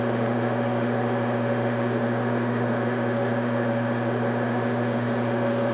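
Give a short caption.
Metal lathe running steadily while a tool turns a bar of tool steel: a motor hum with a hiss from the cut.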